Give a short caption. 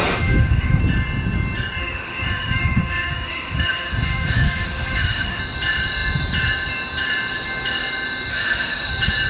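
A train running past with a dense, steady rumble of wheels on rail.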